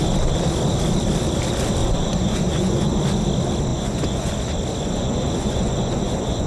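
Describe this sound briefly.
Crickets chirring steadily over a low rumble.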